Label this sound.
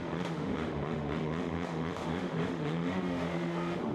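dirt bike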